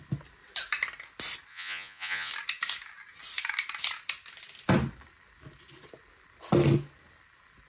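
Aerosol spray paint can hissing in a series of short bursts, then two loud knocks as the round pan used as a stencil mask is lifted off the board and set down.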